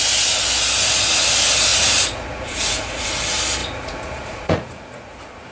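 Aerosol carburetor cleaner spraying, rinsing carbon off a piston: one long hiss of about two seconds, then two short bursts. Two light knocks follow near the end.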